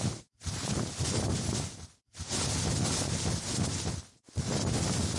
some cloth passes
Half a minute of short to medium cloth passes to use at a low volume on movement of clothing or bedsheets.
clothing, sleeve, cloth, duvet, textile, movement, sheet, fabric, clothes, material